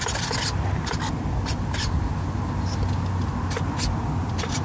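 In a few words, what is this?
clicking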